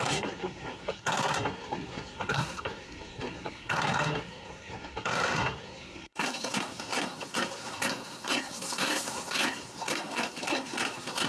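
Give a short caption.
Diesel injector nozzle from a Komatsu 3D84 engine popping on a hand-lever injector tester.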